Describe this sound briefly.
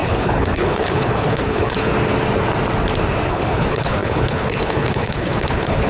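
Steady rushing background noise, dotted with frequent short crackles and clicks, a faint steady hum underneath and a few low rumbles.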